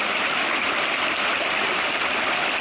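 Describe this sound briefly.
Shallow rocky stream flowing over stones.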